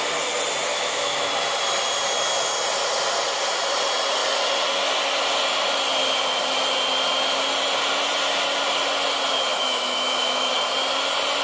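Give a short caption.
Forest Scientific CNC router running its program: the spindle whirs steadily at 18,000 rpm while a 1/2-inch ball end mill cuts a groove into a pine board.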